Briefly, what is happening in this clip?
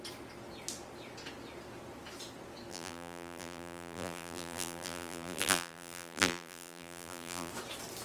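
A cardboard shipping box being opened by hand: several sharp clicks and knocks spread through, with faint scraping and rustling in between.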